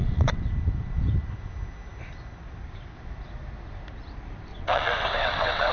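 A low rumble that fades after about a second and a half, then near the end a railroad scanner radio comes on with a voice transmission, sounding thin and band-limited.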